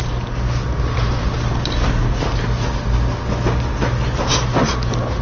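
Steady low mechanical hum of a room full of running equipment, with a few light clicks and knocks scattered through it.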